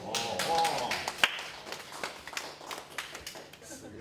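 Voices during the first second, then a small group clapping unevenly, with one sharp louder clap about one and a half seconds in.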